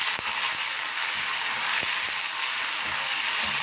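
Curry leaves, ginger and garlic sizzling and spluttering in hot oil in an iron kadai, stirred with a steel ladle, with a few sharp clicks of the ladle against the pan.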